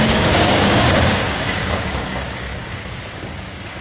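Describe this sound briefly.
Bucher rear-loader garbage truck running its bin lifter and compactor.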